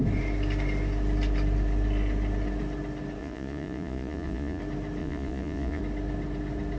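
A steady mechanical hum with several fixed tones, like a motor running, easing slightly in level about three seconds in.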